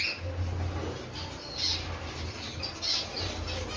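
Cockatiels giving several short, high calls while feeding together, the first falling in pitch, over a steady low hum.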